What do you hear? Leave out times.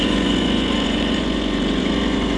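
De'Longhi espresso machine's vibratory pump running steadily while it pulls a double shot of espresso through a bottomless portafilter.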